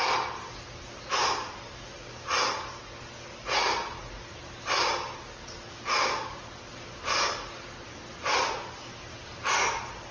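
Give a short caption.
A man's short, forceful breaths out, one on each side-to-side turn of a weighted Russian twist.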